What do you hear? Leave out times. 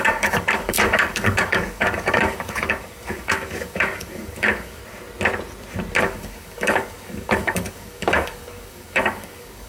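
Small brass-based bulb being screwed by hand into the plastic lamp socket of a Bosch refrigerator's interior light: short clicks and taps of glass, fingers and plastic.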